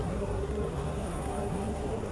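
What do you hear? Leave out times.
Yamaha Mio scooter's single-cylinder four-stroke engine running steadily while riding in busy traffic, with road and wind rumble.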